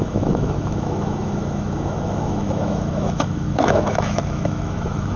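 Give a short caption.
Skateboard tail snapping on asphalt for a switch frontside heelflip.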